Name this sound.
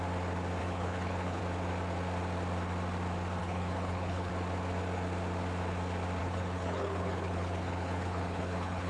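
diesel locomotive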